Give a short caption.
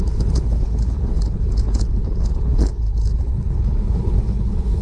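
Wind rushing over the microphone of a handlebar-mounted action camera on a road bike at about 27 mph, a loud, steady low rumble. A few sharp clicks sound here and there.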